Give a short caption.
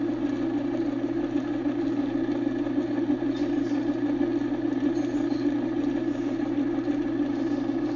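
Craftsman Utility Sharpener's electric motor running with a steady hum while a steel chipper-shredder blade is ground on its wheel.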